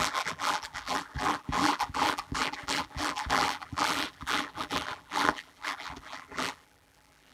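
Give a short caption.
A cloth rubbing in quick, repeated strokes over the paper cone of an RCF 15-inch bass speaker driver.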